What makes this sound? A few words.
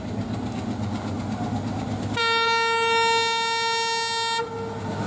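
train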